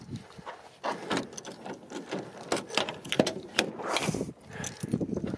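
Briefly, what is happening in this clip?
Footsteps, handling of a pickup truck's door and keys jangling.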